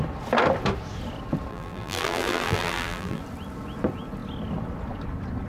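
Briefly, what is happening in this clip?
A shad cast net thrown from a boat.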